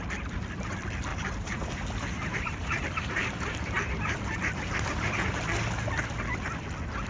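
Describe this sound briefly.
A flock of mallard ducks calling, with many short overlapping quacks throughout, over a steady low rumble.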